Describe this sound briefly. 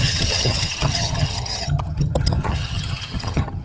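Fishing reel being cranked.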